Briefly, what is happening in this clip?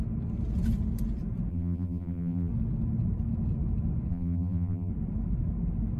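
A car being driven on a road, heard from inside the cabin.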